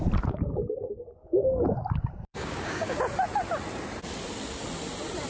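Waterfall and the churning pool beneath it, splashing and sloshing close to the microphone; about two seconds in, a cut to the steady, even rush of the falling water.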